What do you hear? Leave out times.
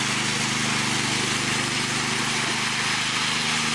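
Small petrol engine of a walk-behind concrete power trowel running steadily while its rotating blades smooth fresh concrete.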